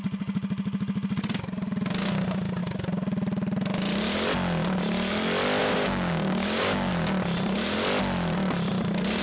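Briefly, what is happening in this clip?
Small single-cylinder clone engine running through its newly built exhaust pipe, holding a steady note.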